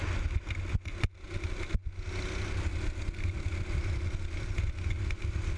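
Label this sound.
kart engine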